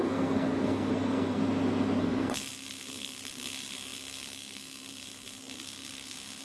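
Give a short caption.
Electric welding set humming, with sharp clicks and knocks of parts and clamps being handled. After a few abrupt changes, a steady hissing buzz of the welding arc takes over.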